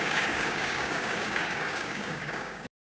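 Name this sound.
audience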